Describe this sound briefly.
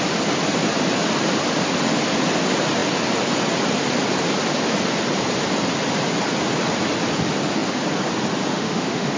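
Mountain stream rushing over boulders in small white-water cascades.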